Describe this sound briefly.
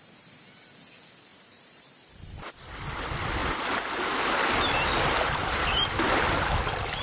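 Rushing, splashing water from pool water features (deck jets, bubblers and a spa) as a steady noise.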